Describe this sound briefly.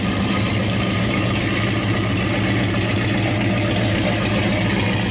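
Third-generation Chevrolet Camaro's V8 idling steadily close by, with an even exhaust note that holds level.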